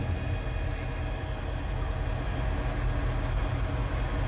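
Fire engine running steadily to drive its pump, a low drone with a noisy hiss over it, while firefighters spray water from a hose line.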